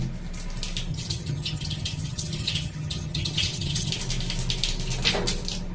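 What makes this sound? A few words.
water tap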